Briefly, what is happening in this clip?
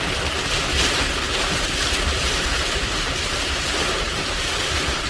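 Heavy rain drumming on a car's roof and windshield, heard from inside the cabin, over a steady low rumble of the moving car.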